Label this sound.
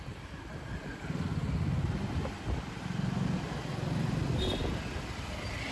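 traffic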